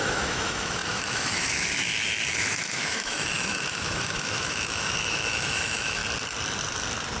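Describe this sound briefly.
EGO battery-powered multi-tool with the hedge trimmer attachment running, its reciprocating blades cutting into a conifer hedge.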